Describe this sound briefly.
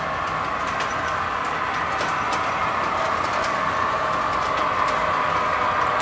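O gauge three-rail model train running on its track toward the microphone: a steady whirr of wheels and drive with scattered light clicks, growing slowly louder as it approaches.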